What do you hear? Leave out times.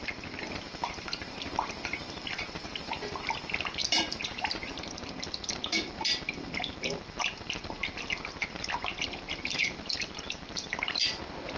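Milk being stirred with a metal whisk in a stainless steel pot.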